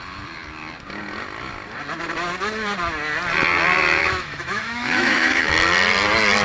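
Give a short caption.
Motocross bike engine heard from the rider's onboard camera, revving up and down hard as the throttle opens and closes over jumps and turns, with louder full-throttle stretches and quieter lulls when the throttle is shut off.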